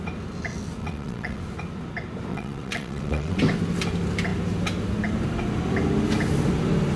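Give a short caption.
Car engine and road noise heard from inside the cabin at city speeds.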